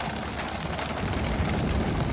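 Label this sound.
water spray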